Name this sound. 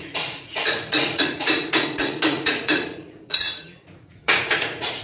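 hammer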